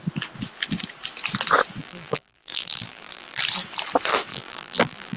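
A plastic food packet crinkling and crackling as it is handled and opened, in an irregular run of sharp crackles. The sound cuts out completely for a moment about two and a half seconds in.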